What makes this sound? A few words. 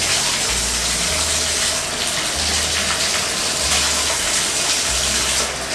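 running water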